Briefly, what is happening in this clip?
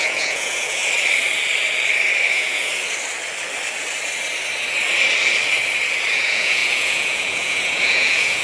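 A Ballorex CW130 2300-watt pressure washer running steadily while its foam cannon sprays a jet of foam onto a car, rising and falling gently in loudness.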